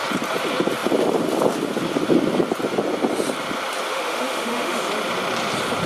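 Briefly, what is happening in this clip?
Steady wind noise on the microphone, with irregular low buffeting over an open-air rush.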